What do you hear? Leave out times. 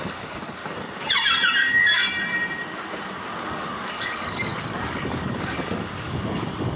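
Freight trains passing close by: Lineas class 75000 diesel locomotives running and wagon wheels rolling on the rails.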